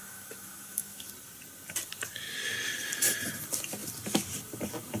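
Soft clicks and rustling of fly-tying tools and thread being handled at the vise, sparse at first and busier from about halfway through, with a brief faint high tone in the middle.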